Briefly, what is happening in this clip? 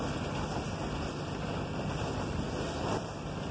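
City bus driving along a street, heard from inside the cabin near the driver: a steady engine and road rumble.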